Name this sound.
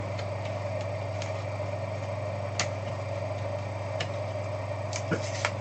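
trading cards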